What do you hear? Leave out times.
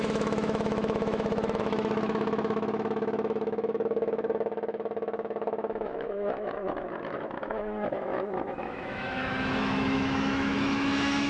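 Rally cars passing one after another at full throttle on a tarmac stage.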